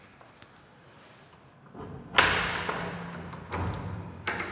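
An interior door being handled and opened by its lever handle: a loud thud about halfway through, then several sharper knocks and clicks over the next few seconds.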